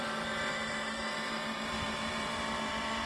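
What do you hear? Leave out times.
RC model helicopter flying aerobatics, its engine and rotors running with a high steady note that slides up and down in pitch several times as it manoeuvres.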